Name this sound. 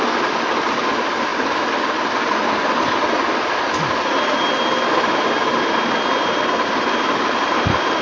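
background noise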